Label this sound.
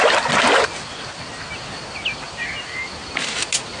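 water splashing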